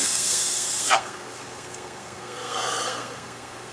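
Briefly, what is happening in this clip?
A man breathing hard through the mouth.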